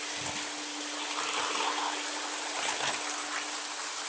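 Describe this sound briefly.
Lionel O gauge model trains running on metal track: a steady rolling hiss from the wheels and motors, a constant hum that swells and fades as the trains pass, and scattered clicks as the wheels cross rail joints.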